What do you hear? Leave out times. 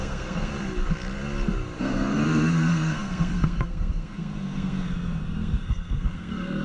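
2014 Honda CRF 250's single-cylinder four-stroke engine under race load, its pitch repeatedly climbing and dropping back as the throttle is opened and closed through the gears.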